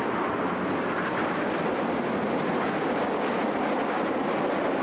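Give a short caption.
Jet noise from the Red Arrows' formation of BAE Hawk T1 trainers, each with a single Rolls-Royce Turbomeca Adour turbofan, passing overhead.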